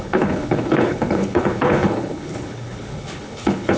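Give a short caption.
Spatula scraping and tapping against a glass baking dish as thick sauce is spread over chicken pie filling, in several short spells of clicking and scraping.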